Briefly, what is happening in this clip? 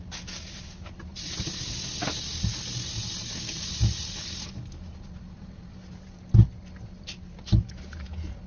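Kitchen work at a counter.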